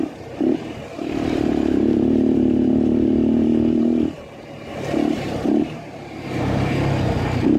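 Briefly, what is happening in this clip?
Honda XL250's single-cylinder four-stroke engine running under load as the bike is ridden.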